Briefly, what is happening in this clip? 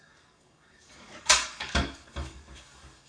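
A kitchen cupboard being opened and shut while a plate is fetched: a few faint clicks.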